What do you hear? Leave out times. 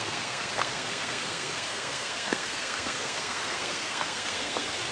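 Steady, even rush of a mountain stream and waterfall in a rocky gorge, with a few faint clicks over it.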